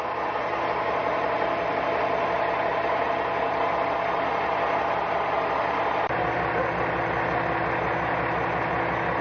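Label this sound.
diesel railcar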